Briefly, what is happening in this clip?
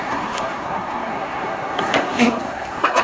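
Sharp clicks and clunks of a pickup truck's tool-compartment latches and doors being worked by hand, over a rushing background noise that swells and fades.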